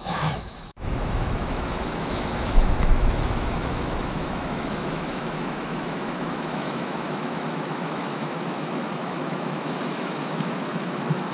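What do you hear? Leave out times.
Insects trilling: a steady, high-pitched, finely pulsed trill over outdoor riverside ambience.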